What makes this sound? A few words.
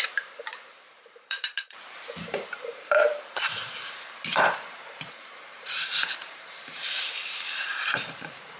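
frying food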